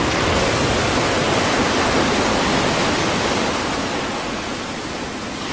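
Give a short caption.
Ocean surf.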